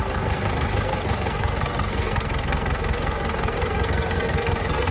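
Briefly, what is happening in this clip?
Tractor diesel engine running steadily.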